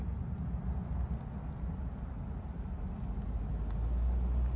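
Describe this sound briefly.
Chevrolet Corvette Stingray (C8) 6.2-litre V8 at low speed.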